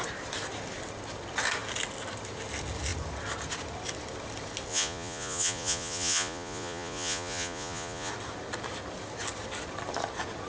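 Knife cutting and scraping into a palmyra palm fruit's fibrous flesh: a string of irregular sharp scrapes and clicks, thickest about halfway through.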